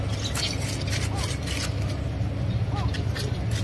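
Soft rustling and light clicks of a hand rubbing a Shepherd puppy's fur as it lies among leafy plants, over a steady low hum.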